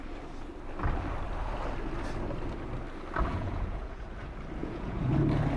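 Motorboat running across open water, with wind buffeting the microphone and water rushing along the hull, and a couple of thumps.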